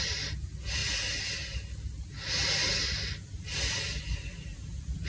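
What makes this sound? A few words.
breathing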